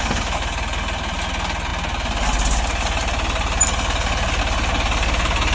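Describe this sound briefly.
Eicher 480 tractor's diesel engine running steadily under load while working a rotary implement through a flooded, muddy field.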